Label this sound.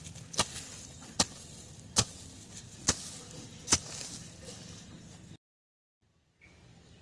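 hoe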